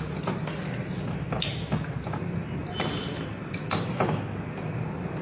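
Hands working a wet spice marinade into raw chicken breast in a glass bowl: soft wet handling sounds with scattered sharp clicks, the loudest about one and a half seconds in, over a steady low hum.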